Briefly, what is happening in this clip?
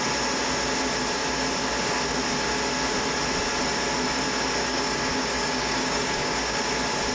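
Monarch 10EE lathe running at high spindle speed, about 3,900 rpm, with a steady sound holding several constant tones. The tool is taking a light finishing cut on a 2-inch 4140 steel bar under slow power feed.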